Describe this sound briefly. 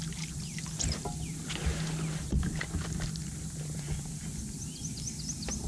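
A crappie being reeled in and swung aboard a boat: scattered clicks and rustles of rod, reel and handling.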